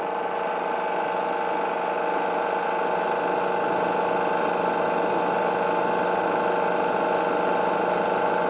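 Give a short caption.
Chinon SP-300 Super 8 sound projector switched on at its control knob and running: a steady mechanical whirr of motor, cooling fan and film transport with a constant hum.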